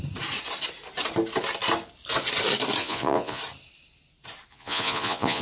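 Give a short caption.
Utility knife blade cutting and scraping through a styrofoam cooler lid in short, irregular strokes, with foam strips broken out by hand.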